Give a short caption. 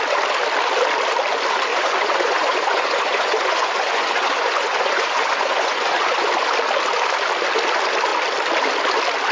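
Small woodland stream splashing down a short rocky cascade: a steady, even rush of water with little deep rumble.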